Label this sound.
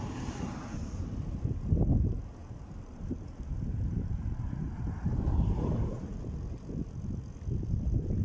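wind noise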